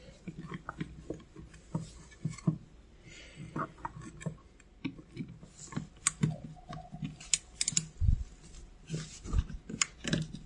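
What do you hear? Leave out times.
Screwdriver working small screws out of an antique doorbell's metal base: many light metal clicks and scrapes, with screws and small parts clinking as they are set down on a wooden bench.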